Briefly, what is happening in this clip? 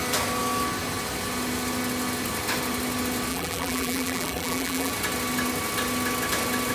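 Hydraulic baler running steadily, its motor and pump giving a level hum.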